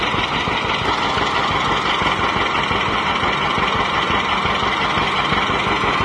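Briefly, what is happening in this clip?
John Deere 60's two-cylinder engine idling steadily, a fast, even pulsing beat.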